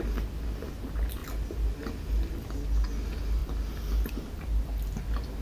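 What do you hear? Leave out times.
Two people chewing mouthfuls of soft chocolate-glazed donut filled with pastry cream, with scattered small wet mouth clicks over a low pulsing rumble.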